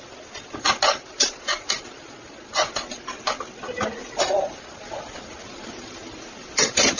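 A utensil scraping and tapping against a nonstick frying pan as cooked rice is scooped out, in short irregular bursts of clicks and scrapes.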